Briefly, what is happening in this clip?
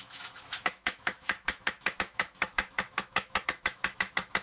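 A mallet striking a multi-prong leather stitching chisel, punching a row of stitching holes through leather onto a cutting board.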